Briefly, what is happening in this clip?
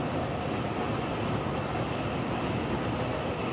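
High-speed electric train running past along a station platform: a steady loud rolling rumble and rushing noise, with a few whining tones that slowly shift in pitch.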